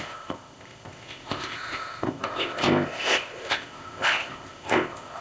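An interior door opened by its round brass knob: the knob and latch rattle, then a few sharp knocks and clicks as the door swings open, the loudest about three seconds in.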